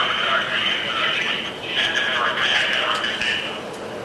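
Distant, echoing speech over a stadium public-address system, thin and narrow in tone, with a short pause midway.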